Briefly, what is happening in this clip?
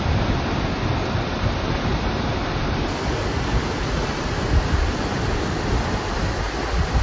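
Steinsdalsfossen waterfall pouring onto rocks close by: a steady, even rush of falling water with a low rumble underneath.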